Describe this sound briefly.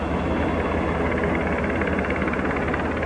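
Black Hawk helicopter hovering overhead with a chairlift tower head slung beneath it on a long line: a steady rotor and turbine sound with a deep, even low beat.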